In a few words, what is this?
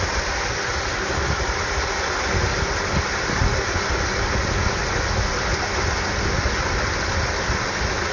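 lock gate water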